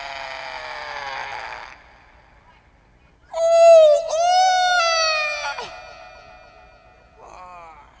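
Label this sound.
rooster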